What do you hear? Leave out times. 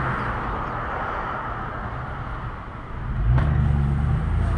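Motor-vehicle traffic passing out of sight.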